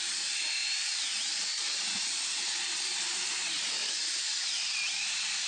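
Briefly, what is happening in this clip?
Power drill with a sanding drum running at high speed, grinding the urethane shoe and hoof wall.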